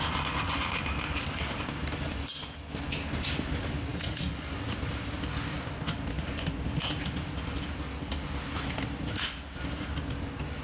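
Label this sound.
lathe chuck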